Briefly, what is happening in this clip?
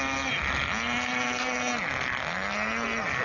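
Small engine of a radio-controlled model boat running on the water, opened up in three throttle bursts.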